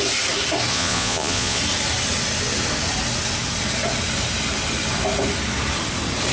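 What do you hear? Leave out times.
Metal ladle stirring and scraping thick carrot halwa in a metal kadhai over the flame, with a steady sizzle from the hot pan and several sharp clinks of the ladle against the pan's sides.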